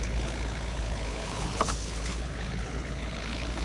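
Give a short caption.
Belarus 825 tractor's four-cylinder diesel engine working under load as it pulls a disc plough through dry soil: a steady low rumble, with half a dozen short sharp knocks scattered through it.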